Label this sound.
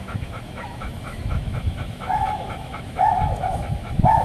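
dog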